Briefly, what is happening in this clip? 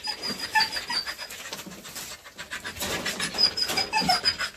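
Bouts of short, high, falling animal calls, a few notes at a time, with sharp clicks and knocks throughout.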